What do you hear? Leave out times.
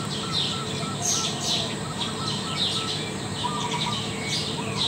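Dawn chorus of many small birds chirping continuously in high, quick notes.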